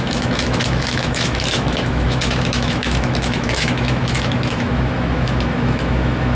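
Crinkling and crackling of a small pink blind-box packaging bag being handled and torn open, a quick run of crackles that thins out about three and a half seconds in, over a steady low hum.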